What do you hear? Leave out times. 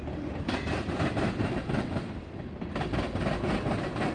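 Freight train cars rolling past: wheels rumbling and clattering over the rails.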